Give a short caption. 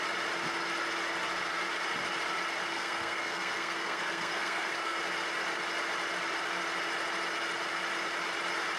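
Milling machine switched on: its electric motor and spindle gearbox start abruptly and run at a steady, loud level, a constant hum over dense gear noise.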